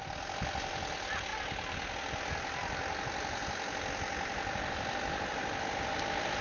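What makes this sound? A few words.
passing bus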